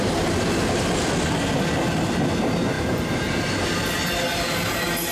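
Freight train's enclosed autorack cars rolling past close by: steady loud rumble and clatter of steel wheels on the rail, with a thin high wheel squeal creeping in near the end.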